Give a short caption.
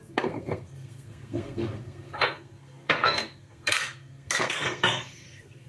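Crockery clinking and knocking in separate strikes as saucers and cups are handled on a kitchen counter.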